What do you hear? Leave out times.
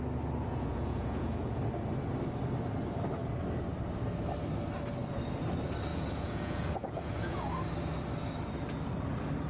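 Scania 143M 420 V8 truck engine heard from inside the cab, accelerating hard through the gears.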